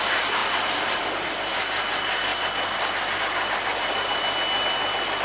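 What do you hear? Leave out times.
Handheld high-velocity pet force dryer running steadily: a loud rush of air with a thin, high-pitched whine from its motor. The rush dips and swells slightly as the nozzle is moved over the dog's wet coat.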